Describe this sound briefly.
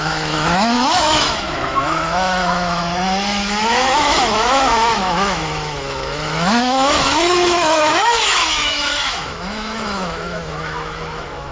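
Radio-controlled model car's small engine running and revving up and down repeatedly.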